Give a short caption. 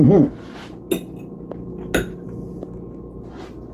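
A short "mm-hmm".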